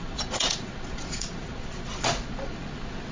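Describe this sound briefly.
Wrenches and small metal parts clinking and clanking on a workbench as they are handled during disassembly: about five sharp, irregularly spaced metallic clicks.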